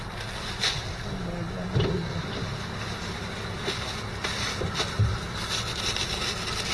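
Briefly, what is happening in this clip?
A plastic bag rustling and plastic meal containers being handled, with a few soft knocks, over a steady low background rumble.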